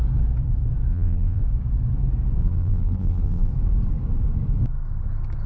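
Car driving, with a steady low rumble of road and engine noise heard inside the cabin; the higher hiss drops away abruptly about four and a half seconds in.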